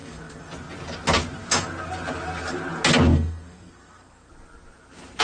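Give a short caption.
A door being opened and shut: two sharp clacks.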